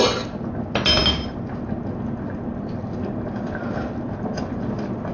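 Metal spoons clinking against a stainless steel saucepan: a sharp clink, then a second, ringing clink about a second later.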